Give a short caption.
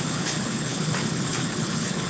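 Steady outdoor ambience of insects buzzing in one constant high tone, over a low steady rumble.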